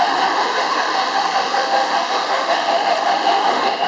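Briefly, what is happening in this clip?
Model train with a steam locomotive and passenger cars running around an overhead loop of track: a steady rolling noise of wheels on the rails.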